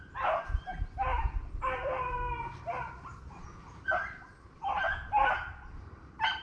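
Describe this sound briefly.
A pack of rabbit-hunting hounds baying on the trail of a running rabbit.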